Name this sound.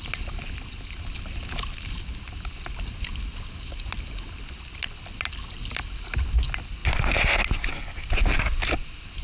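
wind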